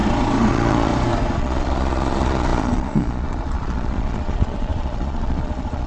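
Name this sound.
motorcycle engine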